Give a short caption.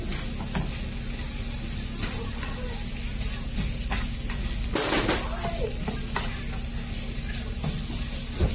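Prawns and sliced onion sizzling in oil in a frying pan, stirred with a spatula that clicks and scrapes against the pan.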